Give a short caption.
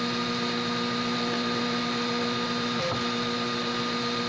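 Homemade 3D printer running through a print.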